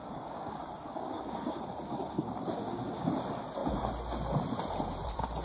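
A horse wading through a shallow river, its legs splashing and churning the water steadily. A low rumble joins in about halfway through.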